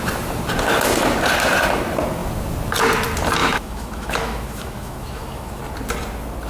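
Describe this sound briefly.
Hand-work noises on low-voltage wiring: irregular clicks, scrapes and rustles as wires are worked with hand pliers and plastic parts are handled.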